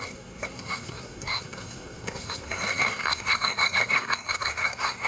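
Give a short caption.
Garlic being ground to a paste in a stone mortar (cobek) with a stone pestle.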